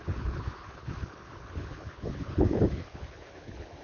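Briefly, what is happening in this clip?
Wind buffeting the microphone in irregular gusts, a low rumble that swells and drops away many times over a faint steady hiss.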